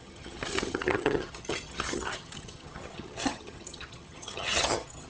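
Close-miked eating sounds: quiet chewing and bites into corn on the cob, with scattered short clicks and crackles.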